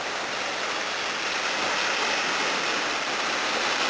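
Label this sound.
sea waves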